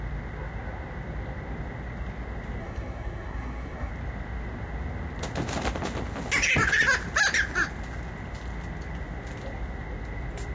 Close-by recording of bats settling into trees late at night, with the sounds of cars and cicadas in the background.
Recorded using a BP4025 microphone and ZOOM F6 floating-point recorder.